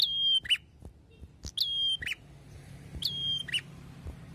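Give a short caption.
Caged tailorbird (prenjak) calling loudly and over and over: each call is a short high whistle that drops in a steep downward sweep.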